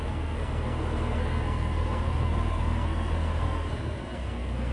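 Heavy truck diesel engine idling steadily, with a faint steady whine that fades out about four seconds in.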